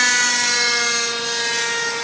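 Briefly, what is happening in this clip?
Radio-controlled model helicopter flying overhead: a high whine from its motor and rotor blades, its pitch wavering and gliding up and down as it manoeuvres.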